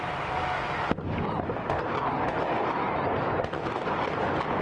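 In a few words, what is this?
explosion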